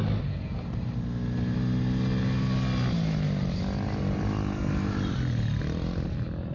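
Youth ATV engines racing on a dirt track, pitch rising as riders throttle up and dropping as they back off, about two and a half seconds in and again near the end.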